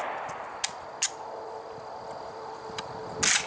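Echo of a 7.62x39 shot from an AK pistol fading away, then two light metallic clicks and, about three seconds in, a loud short clack of the bolt being racked by hand to clear a failure to extract.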